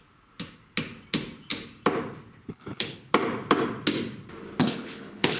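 Hammer striking bent nails straight against a metal block: sharp metallic taps, each ringing briefly, about three half a second in two runs with a short pause between.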